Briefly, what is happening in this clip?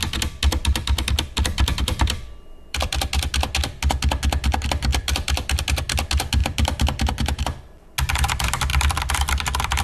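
Corsair K70 RGB PRO mechanical keyboard with Cherry MX Brown switches being typed on fast, a dense run of key clacks broken by a few short pauses, with the scratchy sound typical of brown switches.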